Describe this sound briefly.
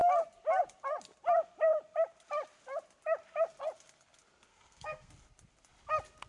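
Beagles baying on a rabbit's track: a rapid run of short, ringing barks.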